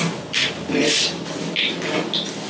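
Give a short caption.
Paper being folded and creased by hand: irregular rustling and crinkling.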